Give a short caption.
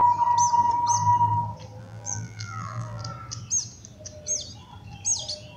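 Caged canaries chirping.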